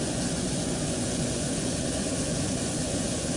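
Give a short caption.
Hot-air balloon's propane burner firing overhead, a loud steady rushing noise that starts suddenly and holds.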